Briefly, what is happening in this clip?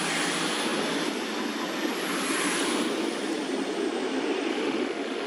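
Alstom Coradia LINT 54 diesel multiple unit running past close by and pulling away.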